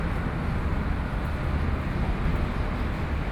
walking on the Road, Traffic Sound, Aircraft flying through
5 May 2014, 14:29